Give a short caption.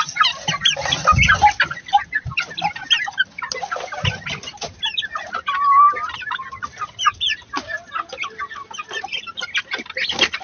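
Young chickens clucking softly in short, scattered calls, with a few sharp knocks as their wire cage is handled.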